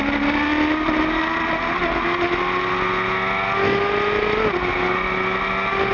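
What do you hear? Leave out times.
Kawasaki ZX-10R inline-four racing motorcycle engine running on a race track, heard onboard.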